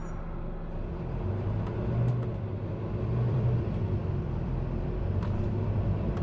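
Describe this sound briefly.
Volvo B9TL bus diesel engine heard from the passenger cabin on the move, its note stepping up and down through the gear changes. Short hisses of compressed air are heard now and then; the bus makes these frequent air-release noises.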